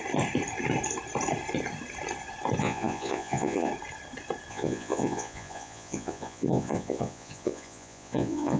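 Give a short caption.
Rain dripping off wet leaves and branches.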